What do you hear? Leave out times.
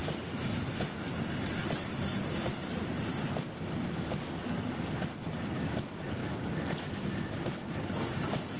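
Freight train of self-discharging hopper wagons passing close at speed: a loud, steady rumble of steel wheels on the rails with a rapid run of sharp clacks as the bogies cross the rail joints.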